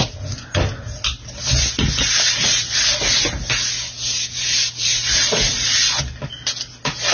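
Hand rubbing paper down onto an inked stencil on a gel printing plate to lift a print, a run of swishing strokes about two a second, after a few light taps at the start.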